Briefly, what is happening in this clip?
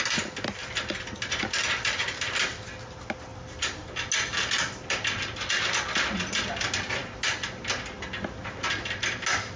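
Irregular metal clicks, knocks and scraping as a 1-inch bolt is worked through the panel-to-panel connector at the base of two metal wall-panel frames, with a few sharper knocks spread through.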